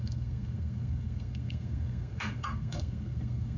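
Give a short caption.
Scattered light clicks and taps as paint is dropped from small bottles into an Iwata airbrush and the brush is handled, over a steady low hum.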